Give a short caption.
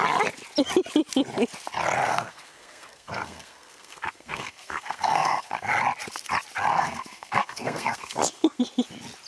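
Two dogs, a black puppy and a white adult dog, play-fighting: play growling comes in irregular bursts.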